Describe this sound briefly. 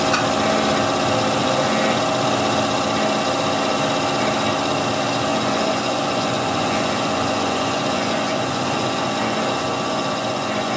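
Steady hum of workshop machinery running, several fixed tones at once.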